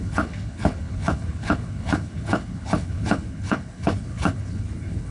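Knife chopping food on a round wooden chopping board: a steady run of sharp strikes, about two and a half a second.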